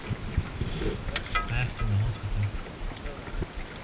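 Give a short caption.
Sailing dinghy under way: water washing along the wooden hull and wind on the microphone.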